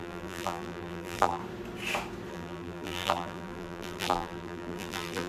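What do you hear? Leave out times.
Kitchen knife chopping an onion on a wooden cutting board.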